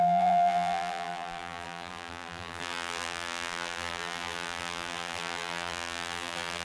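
An emergency vehicle's siren sounds one held, slightly falling tone that fades out over the first second and a half. From about three seconds in there is a steady hiss of rain on a wet street.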